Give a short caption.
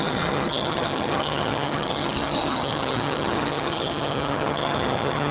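Basketball game sounds on a hardwood gym court: the ball bouncing and sneakers squeaking in short, high-pitched chirps as players run and cut, over a steady low hum of the hall.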